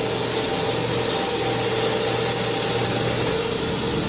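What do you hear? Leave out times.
Portable carpet-extraction setup (Air Hog vacuum with a Water Otter solution pump) running steadily while the wand is drawn across wet carpet, sucking up rinse water.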